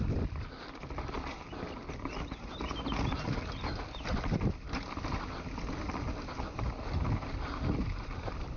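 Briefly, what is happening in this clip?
Mountain bike running down a rough dirt trail: wind on the microphone, tyres on dirt and rock, and irregular knocks and rattles from the bike over bumps.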